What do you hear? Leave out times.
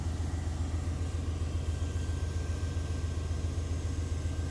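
Diesel-electric freight locomotive engine running steadily.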